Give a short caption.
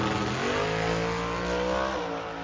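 Super Gas drag car's engine at full throttle as it launches and pulls away down the strip.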